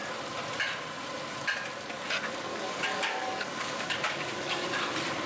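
Hot oil sizzling steadily around battered pieces frying in a wide, shallow pan, with light taps about once a second.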